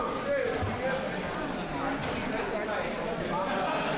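People's voices, talking in a busy indoor dining area.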